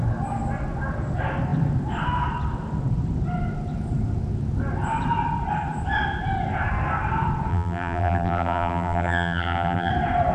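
A pack of beagles baying while running a rabbit, several hound voices overlapping, the cry growing fuller and a little louder from about four and a half seconds in.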